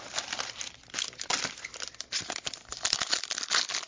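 Crinkly plastic wrapper of a hockey card pack handled close up: dense, irregular crinkling and crackling as fingers work it.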